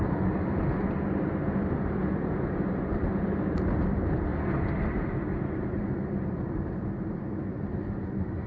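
Steady driving noise of a car heard through a dashcam: engine and road noise while cruising, with a low hum.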